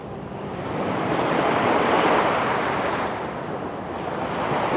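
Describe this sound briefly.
Sea surf: small waves breaking on a pebble shore.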